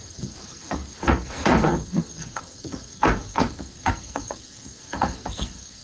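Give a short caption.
A steady high-pitched insect trill, with irregular light knocks and taps over it.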